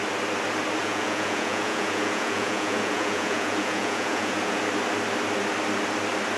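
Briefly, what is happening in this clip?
Steady rush of blown air with a low steady motor hum under it, from a running electric fan.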